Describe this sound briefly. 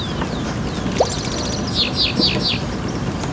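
Wild birds calling: scattered short chirps and quick falling whistles.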